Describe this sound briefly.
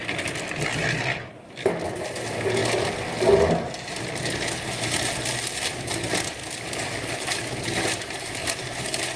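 Small portable cement mixer turning a batch of concrete, with gravel and wet mix churning and rattling against the steel drum in a continuous gritty scrape.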